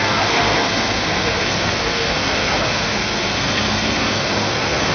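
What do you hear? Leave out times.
Large public fountain splashing in a steady rush of falling water, with people talking faintly in the background and a few short sharp clicks.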